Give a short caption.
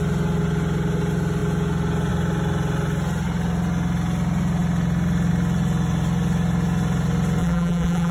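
An engine running steadily at a constant pitch.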